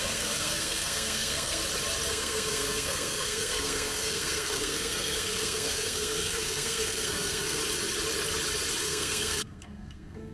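Tap water running steadily for a toy poodle's foot wash, then shut off suddenly about a second before the end.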